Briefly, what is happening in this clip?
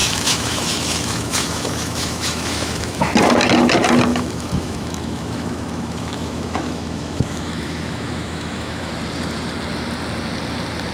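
Chopped bell peppers, onion, tomato and cilantro sizzling in hot oil in a nonstick wok, the wet vegetables crackling and popping.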